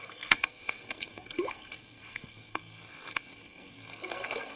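Shallow river water stirred by hand: light splashes and drips in scattered small bursts, with a sharp click about half a second in and a busier spell of splashing near the end.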